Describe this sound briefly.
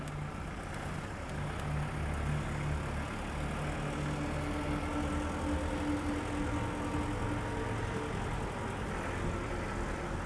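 Motor vehicle engines running in slow street traffic: a steady engine drone with a few shifting pitches over a low rumble. It grows slowly louder as the bicycle closes in behind a van.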